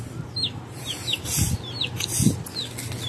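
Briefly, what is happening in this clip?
Hand pruning shears snipping lemon tree twigs: sharp clicks now and then.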